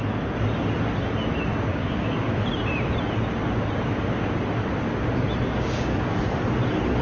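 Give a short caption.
Steady city background.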